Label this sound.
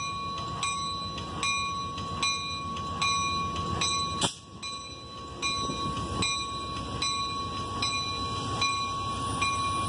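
passenger train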